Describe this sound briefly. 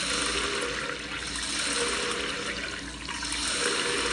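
Tap water running in a thin stream into a white sink basin and splashing beside the drain.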